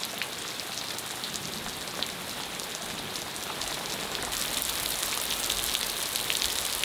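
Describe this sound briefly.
Hailstorm with heavy rain: a steady hiss of rain and hail falling.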